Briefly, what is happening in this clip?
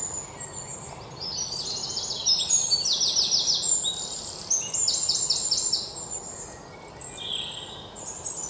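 Small birds chirp and trill steadily in the background.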